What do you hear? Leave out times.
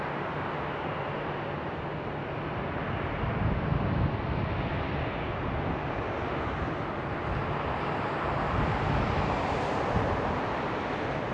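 Boeing 777F freighter taxiing, its two GE90 turbofans running.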